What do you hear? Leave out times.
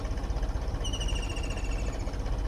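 Tractor diesel engine running steadily while it powers a pulley-driven water pump.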